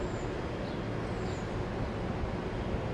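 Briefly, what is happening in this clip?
Steady city traffic rumble.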